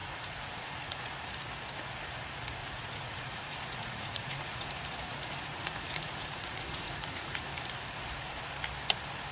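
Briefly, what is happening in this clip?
Steady rain.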